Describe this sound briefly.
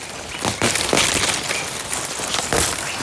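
Forest undergrowth rustling, with a few sharp snaps.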